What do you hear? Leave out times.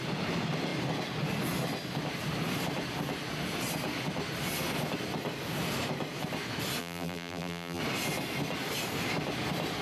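A JR Freight EF210 electric locomotive and its container wagons passing close by. A steady running noise comes first.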